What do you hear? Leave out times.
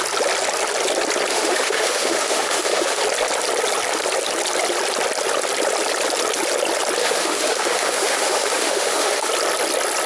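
Steady running, pouring water, an even, unbroken wash of sound.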